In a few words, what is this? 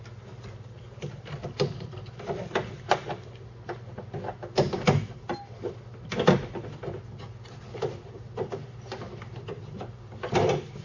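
door handle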